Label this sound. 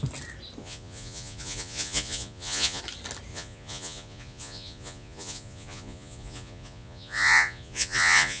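animal call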